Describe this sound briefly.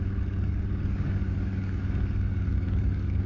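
Motor vehicle engine running steadily at road speed, with wind and road noise.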